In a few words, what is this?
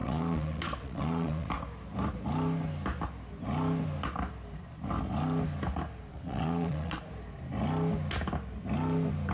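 car exhaust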